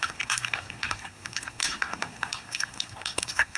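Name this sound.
spoon stirring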